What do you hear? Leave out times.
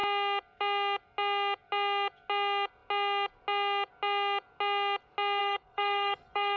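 Kintetsu in-station level crossing warning sounding its distinctive buzzy 'be-be' tone.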